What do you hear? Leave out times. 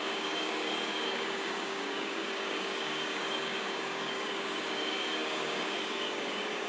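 6-gallon, 2.25-horsepower Shop-Vac wet/dry vacuum running with a Kenmore power nozzle: a steady motor whine over a rush of air as it is worked over a rug.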